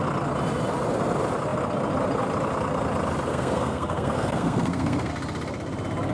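Diesel bus engines running close by, a loud steady drone, with a brief fast rattle about three and a half seconds in.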